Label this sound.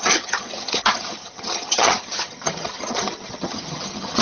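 cardboard box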